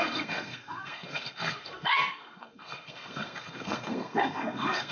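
Pug puppy barking at her own reflection in a mirror: a few sharp barks, the loudest about two seconds in, with quieter barks and noises between.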